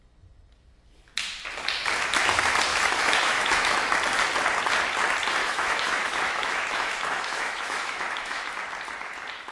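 The final piano sound dies away, then about a second and a half in an audience bursts into applause that stays strong for several seconds and tapers off near the end.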